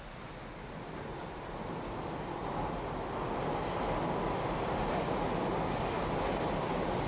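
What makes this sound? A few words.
vehicle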